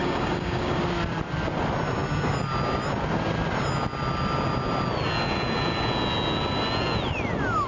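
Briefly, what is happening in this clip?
Brushless electric motor and propeller of a HobbyKing Bixler RC glider whining under throttle, heard through heavy wind rush on the onboard camera.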